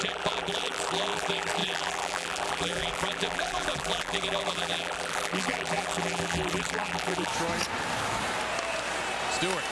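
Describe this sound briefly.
Ice hockey arena sound: steady crowd noise from the stands, with sharp clacks of sticks on the puck and the puck banging off the boards now and then.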